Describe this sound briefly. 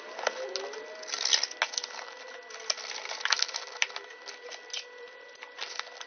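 Corrugated cardboard being handled and folded around a boxed pistol: rustling, creasing and scraping of the cardboard with many small taps and clicks.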